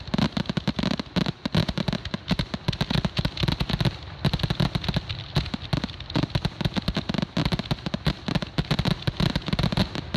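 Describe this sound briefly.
Aerial firework shells bursting in rapid, overlapping succession.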